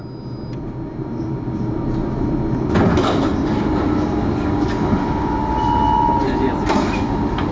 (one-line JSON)
{"title": "RadioFreeRobots T3 Porte d'Italie", "latitude": "48.82", "longitude": "2.36", "altitude": "64", "timezone": "GMT+1"}